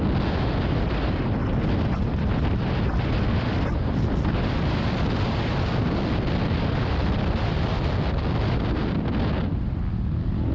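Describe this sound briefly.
Motocross bike engines racing, the pitch rising and falling with the throttle, over a heavy rumble of wind on the microphone.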